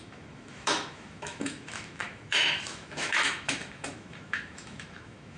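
Irregular light clicks and clatter of hands handling the wiring and plastic connectors inside a motorcycle's headlight shell, about a dozen small knocks, the loudest a little before the middle.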